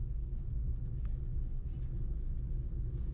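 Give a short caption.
A car driving, heard from inside the cabin: a steady low rumble of road and engine noise.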